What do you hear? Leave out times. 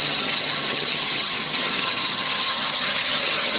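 Large band saw ripping a timber plank lengthwise: a steady, loud high-pitched hiss and whine of the blade cutting through the wood.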